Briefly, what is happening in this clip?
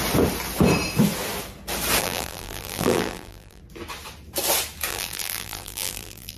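Rustling of clothes being handled and shifted about, with a few sharp knocks and thumps.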